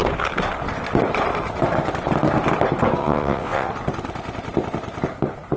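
Paintball markers firing in quick, uneven strings of shots, several pops a second, with balls smacking into inflatable bunkers.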